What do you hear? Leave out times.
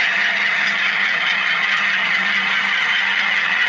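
Model train rolling along the track.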